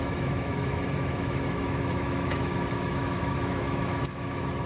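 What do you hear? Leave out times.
John Deere 7R 310 tractor's diesel engine idling steadily.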